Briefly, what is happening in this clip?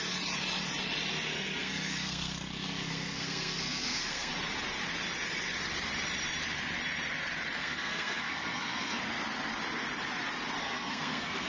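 Steady roadside traffic noise: the engines and tyres of passing motorbikes and trucks.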